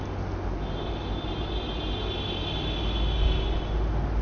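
Steady low background rumble with a noisy hiss over it. A faint high-pitched whine of several close tones comes in about half a second in and fades out near the end.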